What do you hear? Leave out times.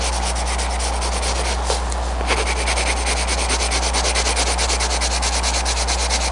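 Colored pencil scratching on paper in rapid back-and-forth shading strokes, layering blue over a shaded area, with a steady low hum underneath.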